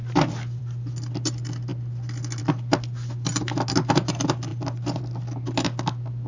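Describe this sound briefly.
Small metal hardware handled by hand: scattered light clicks, taps and scrapes as standoffs and screws are picked up and threaded onto a metal beam, with a steady low hum underneath.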